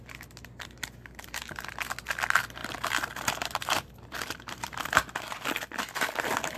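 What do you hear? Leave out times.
Foil wrappers of trading-card packs being torn open and crinkled by hand, in irregular bursts.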